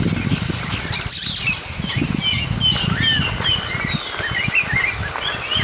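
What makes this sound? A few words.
bird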